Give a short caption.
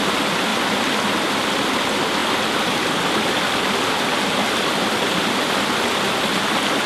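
Shallow mountain stream running over stones in small cascades: a steady, even rush of splashing water with no breaks.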